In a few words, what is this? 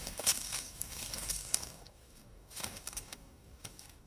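fish handling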